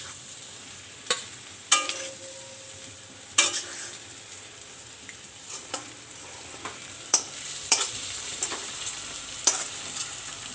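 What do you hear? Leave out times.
Prawns frying in hot oil in an iron kadai, sizzling, while a metal spatula scoops them out with repeated scrapes and clinks against the pan.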